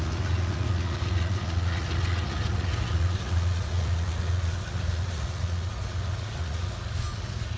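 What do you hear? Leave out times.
Kansas City Southern diesel freight locomotives, a GE ES44AC leading an EMD SD70ACe, passing under power.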